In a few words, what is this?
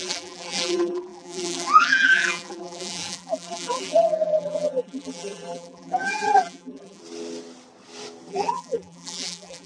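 leaves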